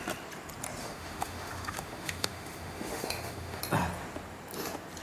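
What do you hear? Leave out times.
Metal spoons and forks clinking on porcelain plates as people eat, in scattered light clicks.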